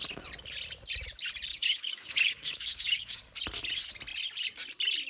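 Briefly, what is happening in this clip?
A flock of budgerigars chattering: many overlapping quick chirps and warbles.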